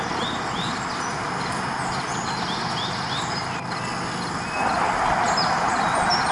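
Small birds chirping, with short rising chirps repeated in little runs, over a steady rushing background noise that gets louder about four and a half seconds in.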